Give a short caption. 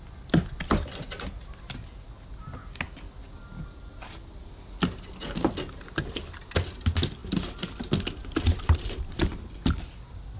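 A landed largemouth bass flopping on wooden dock planks.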